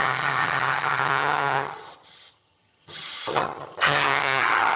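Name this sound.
air saw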